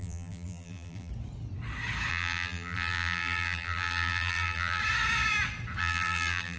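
A run of about six drawn-out animal calls, each about a second long with short gaps between, starting about one and a half seconds in. They are the loudest sound here, over a low steady rumble.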